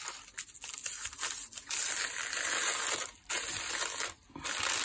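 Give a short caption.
Tissue paper crinkling and rustling as it is handled and trimmed, in irregular spells with short pauses between.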